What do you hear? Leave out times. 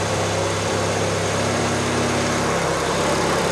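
Turbocharged Honda Civic's stock 1.6-litre SOHC D16Y4 four-cylinder idling steadily, moments after its first start on a new turbo kit. It is running very rich on a base map.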